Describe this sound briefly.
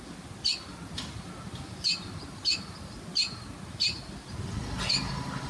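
Barn swallow chirping.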